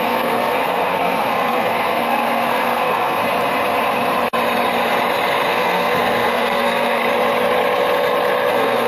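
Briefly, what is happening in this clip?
Gear-cutting machine running steadily, cutting teeth into a metal pump-shaft gear blank.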